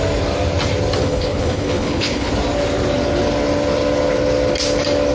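Steady hum with a couple of held tones from an Uchiha inverter welding machine switched on and idling before the arc is struck, with a few sharp ticks, the loudest a single click near the end.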